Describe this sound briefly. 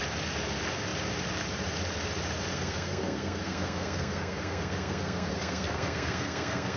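CAT 390D LME hydraulic excavator's C18 diesel engine running steadily under load as its bucket digs into a rock pile, with rock scraping and falling.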